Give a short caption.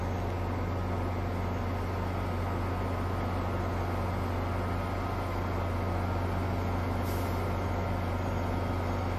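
Diesel locomotive, an EMD GP40PH-2B, running steadily with a constant low drone and a steady even hum above it.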